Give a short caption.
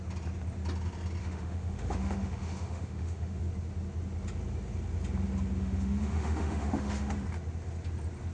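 Jeep 4x4 engines labouring while rock crawling up a ledge.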